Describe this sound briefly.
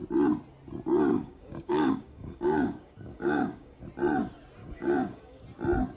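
Leopard giving its sawing call.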